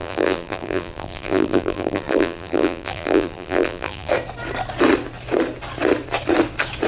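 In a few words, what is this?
ice crunching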